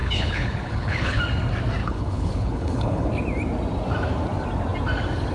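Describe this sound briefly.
Wild birds calling from the riverside trees.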